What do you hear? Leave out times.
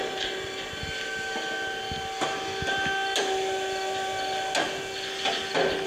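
The rebuilt slab saw's electric-motor-driven hydraulic pumping unit running with a steady whine.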